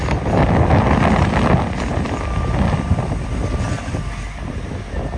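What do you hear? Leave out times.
A train running past, its rumble gradually fading as it moves away.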